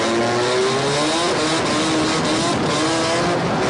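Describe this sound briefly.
Drift car engine revving hard.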